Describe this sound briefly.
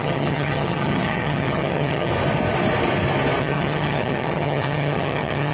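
Helicopter rotor and engine running steadily close by, the rotor beating fast and continuously.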